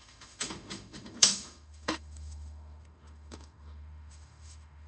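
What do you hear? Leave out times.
Metal fire tongs clinking against a wood stove's firebox as hot coals are lifted out and dropped into a clay-lined bucket: a string of sharp clicks and knocks.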